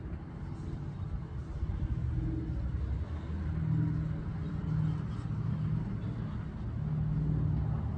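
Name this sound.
engine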